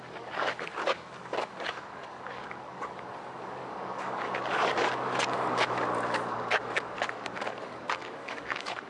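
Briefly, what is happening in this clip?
Shoes crunching and scuffing on gravel in quick, irregular clicks as a man dances, over a steady low hum.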